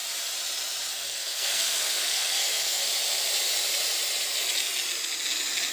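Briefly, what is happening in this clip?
Angle grinder running under power as a test of its newly fitted switch.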